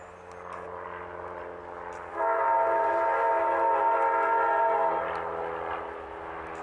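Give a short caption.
Amtrak passenger train's diesel locomotive horn sounding the grade-crossing signal.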